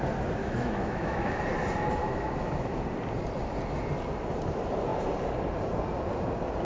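SEPTA Silverliner V electric regional rail train at a station platform: a steady mechanical hum and rumble with faint whining tones that drift slightly in pitch.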